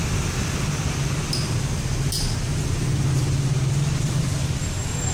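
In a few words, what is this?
engine cover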